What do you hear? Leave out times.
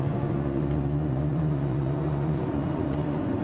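Alexander Dennis Enviro 400 double-decker bus with a Voith automatic gearbox, heard from inside the passenger saloon.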